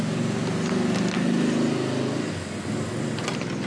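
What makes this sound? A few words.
motor vehicle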